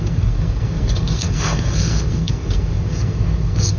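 Hands pressing and smoothing a glued strip of patterned paper onto cardstock: a few brief paper rustles, with a sharp tap about one and a half seconds in.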